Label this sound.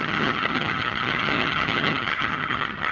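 wind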